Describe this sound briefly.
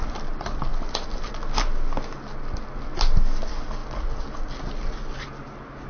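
Gold foil wrapper of a Panini Gold Standard trading-card pack being torn open and crinkled.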